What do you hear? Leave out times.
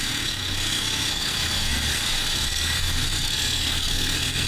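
ATV engine running at low speed with a changing throttle, and water splashing around the wheels while the quad wades through a shallow creek.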